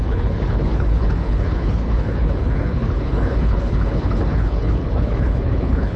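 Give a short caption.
WDG-3A diesel locomotive's 16-cylinder ALCO engine running with a steady low rumble as it hauls a passenger train past, coaches rolling on the rails.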